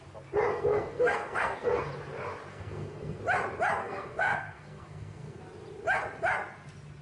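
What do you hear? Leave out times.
Dog barking in repeated bursts, sometimes a single bark and sometimes a run of several quick barks.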